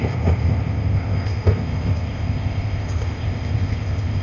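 Steady running rumble of a moving Indian Railways passenger train, heard from an open coach doorway: wheels on rail and rushing air, with a few faint clicks.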